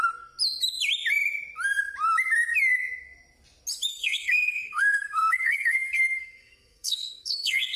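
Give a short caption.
White-rumped shama singing: quick runs of loud whistled phrases falling in pitch.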